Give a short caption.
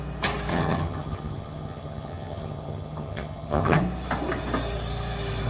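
Diesel engine of a Caterpillar tracked hydraulic excavator running steadily as the machine works.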